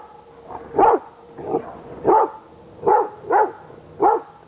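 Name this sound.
dog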